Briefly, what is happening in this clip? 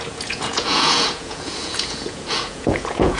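Two people sipping coffee from mugs: several short slurps, with a few light knocks.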